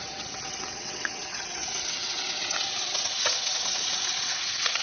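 Pieces of fish frying in a pan, a steady sizzle with a few small spits and crackles.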